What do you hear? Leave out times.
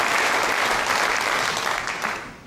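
Audience applauding after an opera singer's number.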